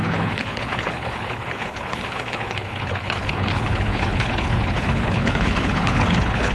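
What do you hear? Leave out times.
Steady rain falling, a continuous hiss flecked with fine drop ticks.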